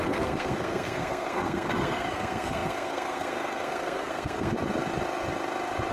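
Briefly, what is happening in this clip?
An engine idling steadily, with scattered clicks and knocks from hands and tools working on the diesel irrigation pump's engine.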